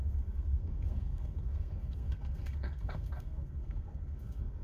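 Cabin sound of a 1997 Dodge Roadtrek campervan rolling slowly along a gravel road: a steady low engine and road rumble. A few short, higher sounds come through about three seconds in.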